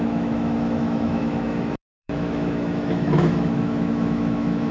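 Steady low mechanical hum with a few fixed tones, cutting out completely for a moment about two seconds in. A faint short sound about three and a half seconds in.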